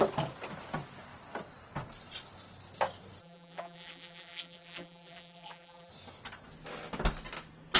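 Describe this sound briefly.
Scattered clicks and metallic clinks of keys and a door lock being worked.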